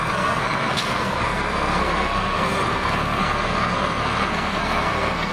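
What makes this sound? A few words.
tanker truck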